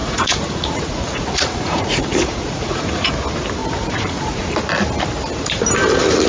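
Close-up eating sounds: scattered soft clicks of a plastic utensil on takeout containers and chewing, then slurping of ramen broth drunk straight from the bowl near the end.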